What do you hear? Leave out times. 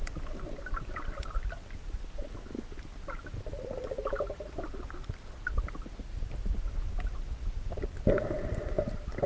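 Muffled low rumble of water heard through a camera held under water, with now and then louder washing sounds and a few sharp clicks.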